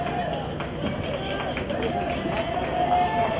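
Crowd of fans talking and calling out, several voices overlapping over a steady outdoor hubbub.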